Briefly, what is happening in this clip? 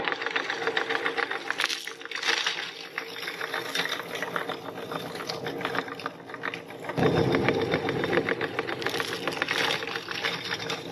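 Metal meat grinder crushing candy into powder.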